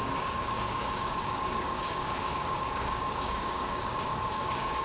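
Steady machine hum with a constant high-pitched whine over a noisy hiss.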